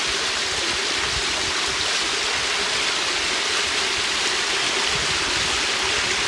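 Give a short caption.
Small waterfall pouring down a rock chute into a pool: a steady rushing, splashing hiss of falling water.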